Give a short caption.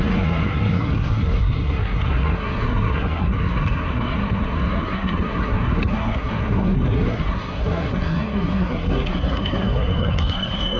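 Wind buffeting the microphone of a camera on a moving bicycle, over the rumble of its tyres on the paved path.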